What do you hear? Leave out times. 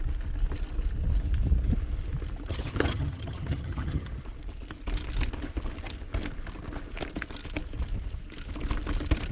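Mountain bike ridden fast down a dry dirt trail: wind buffeting the bike-mounted microphone, tyres on dirt and stones, and the bike's frame and chain rattling over bumps.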